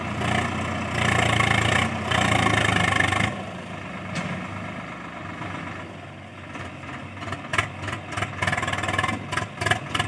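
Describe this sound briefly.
Swaraj 744 XT tractor's diesel engine running under load while pulling a trailer heaped with soil, revving up in several longer surges and easing back between them.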